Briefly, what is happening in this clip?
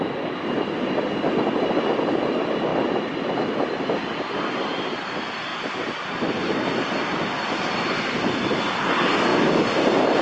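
Boeing 747-400F freighter taxiing close by: its four jet engines at taxi thrust give a steady high whine over a rushing roar.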